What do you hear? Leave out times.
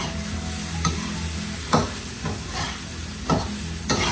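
Slotted metal spatula scraping and clacking against a wok as chicken and vegetables are tossed, over a steady sizzling hiss of frying. The clacks come irregularly, about a dozen in all.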